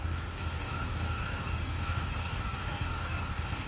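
Off-road vehicle engine idling steadily: a constant low hum with a faint thin whine above it.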